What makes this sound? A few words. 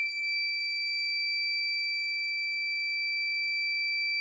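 buzzer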